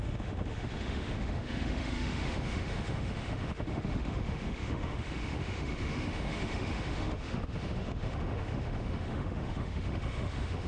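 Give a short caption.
KTM 890 Adventure's parallel-twin engine under way on the road, its note rising and falling with the throttle, with wind rushing over the microphone.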